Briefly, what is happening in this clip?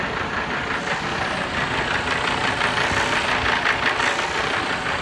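Diesel engine of a Mercedes-Benz Arocs 4142 concrete mixer truck idling steadily.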